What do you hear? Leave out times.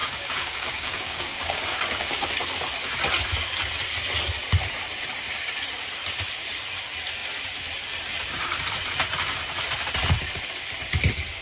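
Several battery-powered Plarail toy trains running together on plastic track: a steady high whirring and clattering from their small motors and wheels.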